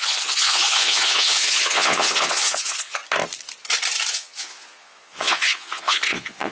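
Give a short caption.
A cardboard blind box being torn open by hand: scattered taps and crinkles.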